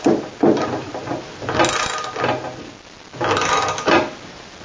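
Socket ratchet wrenches working the nuts that clamp the two halves of a shaft collar, with a few sharp clicks and then two short runs of rapid ratchet clicking as the nuts are checked for tightness.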